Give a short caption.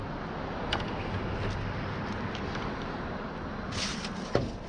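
Plastic trash bags and packaging rustling and crinkling as gloved hands dig through a dumpster. Items knock now and then as they are shifted, over a low rumble of wind on the microphone.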